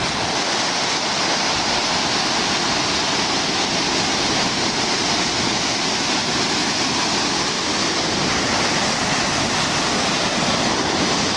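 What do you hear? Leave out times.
Steady rushing of surf breaking and washing up on a sandy beach.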